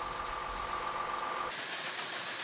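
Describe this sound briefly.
Farm machinery running with a low rumble and a steady high whine.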